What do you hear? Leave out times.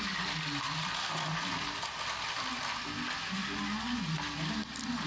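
Battery-powered Tomy Plarail toy trains running on plastic track: a steady whir of small gear motors with scattered clicks and clatter of wheels over the track joints.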